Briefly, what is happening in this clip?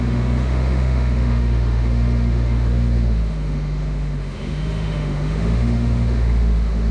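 A vehicle engine runs in slow, congested road traffic, its low drone rising and falling in pitch as it speeds up and slows. A few short, high beeps come through now and then.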